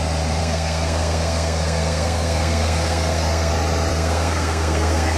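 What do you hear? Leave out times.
Case IH Puma 155 tractor's six-cylinder diesel engine running under load while it pulls a reversible plough through the soil.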